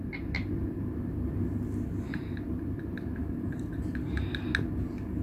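Steady low hum with faint light clicks scattered from about one and a half seconds in, as red paint is dripped into a glass of white glue with a metal spoon resting against its rim.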